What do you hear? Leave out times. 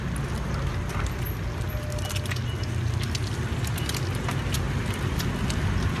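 Cubes of rice-flour cake and egg sizzling in hot oil on a wide flat pan, with many scattered sharp pops of spitting oil over a steady low rumble.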